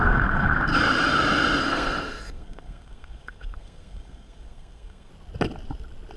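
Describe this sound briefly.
Scuba diver breathing through a regulator underwater.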